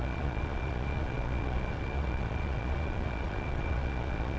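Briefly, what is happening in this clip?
Steady rush of air with a low rumble and a thin, constant high whine inside a Boeing 747 cockpit: the auxiliary power unit running and the air conditioning blowing.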